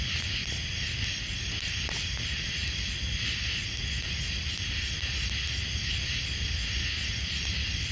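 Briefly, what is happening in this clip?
Steady outdoor ambience: a dense, high, insect-like chorus over a low rumble.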